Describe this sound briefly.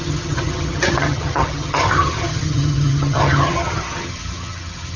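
Kitchen background: a low steady hum.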